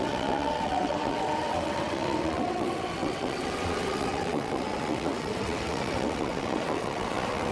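Odakyu 4000-series electric train pulling out and gathering speed, its VVVF inverter and traction motors whining in several tones that rise in pitch, over a steady rumble of wheels on the rails.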